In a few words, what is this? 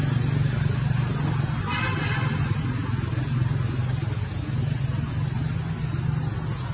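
motor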